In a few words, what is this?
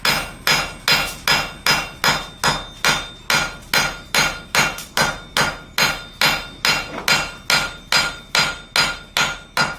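hammer on anvil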